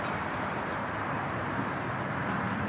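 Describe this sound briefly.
Steady vehicle running noise: an even rumbling hiss.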